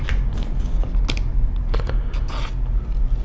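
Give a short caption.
Thin plastic card sleeve crinkling and scraping as a trading card is slid into it and handled, in a string of short scratchy rustles.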